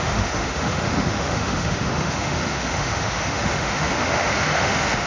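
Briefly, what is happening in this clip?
Sea surf breaking on a sandy beach and rocks, a steady roar that swells and falls with each wave, with wind buffeting the microphone.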